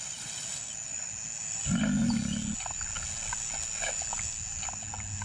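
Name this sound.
lion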